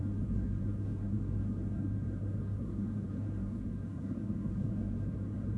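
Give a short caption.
Steady electrical hum of a stationary Siemens Desiro ML (AM08) electric train with several steady tones, heard from its cab.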